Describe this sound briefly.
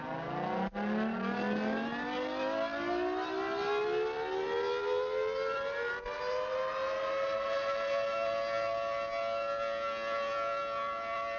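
Federal Signal 500AT civil defense siren winding up from a start.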